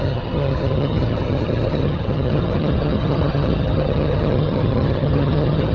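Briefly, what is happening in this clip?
Suzuki Bandit motorcycle's inline-four engine running at road speed, with wind and road noise, growing a little louder over the stretch.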